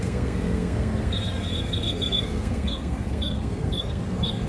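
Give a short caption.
Diesel-electric locomotive running slowly past at close range, its engine a steady low rumble.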